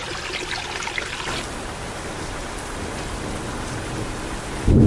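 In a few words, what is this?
thunderstorm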